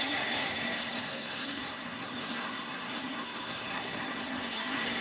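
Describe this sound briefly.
Bandsaw cutting wood in two passes.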